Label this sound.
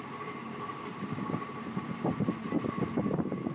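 truck engine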